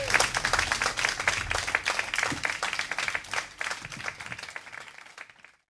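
Audience applause fading away, then cut off to silence about five and a half seconds in.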